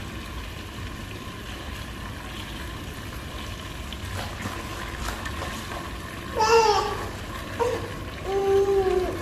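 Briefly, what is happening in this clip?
Fuel poured from a plastic jerrycan through a funnel into the tank of a Senci 6 kVA inverter generator.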